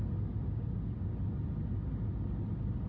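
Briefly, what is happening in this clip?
Steady cabin noise heard from a window seat over the wing of an Airbus A320 in flight: a low, even rumble of the jet engines and the air rushing past the fuselage, unchanging throughout.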